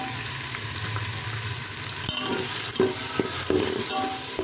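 Minced meat (keema) sizzling as it is tipped into hot oil and fried onions in a metal pot, then stirred with a metal spoon that scrapes and knocks against the pot in regular strokes from about halfway through.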